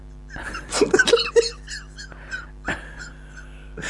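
Brief squeaky vocal sounds, bunched about a second in, over a steady low electrical hum.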